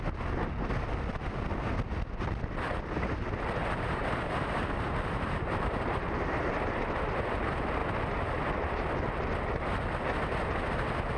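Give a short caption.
Steady rush of wind and road noise from a BMW K1600 GTL motorcycle riding at highway speed in strong wind, with a heavy low rumble underneath.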